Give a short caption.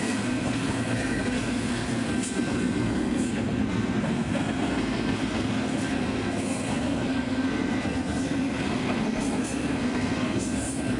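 Double-stack intermodal container cars rolling past close by: a steady, loud rumble of steel wheels on rail with scattered clicks. A thin, steady wheel squeal runs through it.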